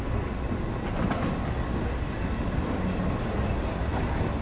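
Steady low rumble of railway station ambience with a faint steady hum. There are a few light clicks, the clearest about a second in.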